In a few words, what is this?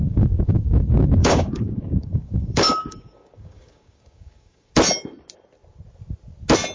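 pistol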